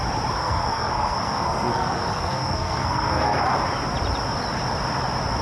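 Steady high-pitched insect chorus, one even unbroken drone, over a faint low rumble.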